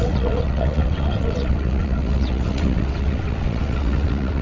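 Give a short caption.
Small dump truck's engine running steadily while its tipper bed is raised to unload soil, with faint voices in the background.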